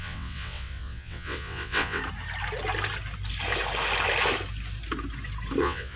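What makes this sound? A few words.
pouring water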